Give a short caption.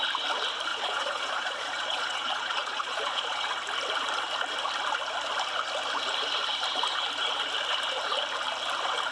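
River water flowing and rippling in a steady, even rush.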